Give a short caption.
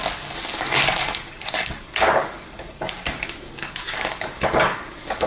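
Hardcover picture book being opened and its pages turned by hand: paper rustling and swishing, with several sharp flaps.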